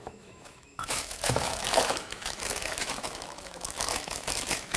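Clear plastic packaging bag crinkling as it is handled and pulled open, starting about half a second in as a dense, irregular crackle.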